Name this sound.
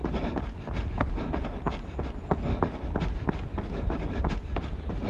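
footsteps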